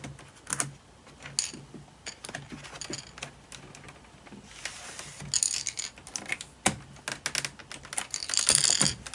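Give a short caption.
Small screwdriver prying up the plastic keyboard trim strip of a Dell Inspiron N5110 laptop: irregular plastic clicks and snaps as its clips come loose, a couple of them sharper, with short scraping sounds between.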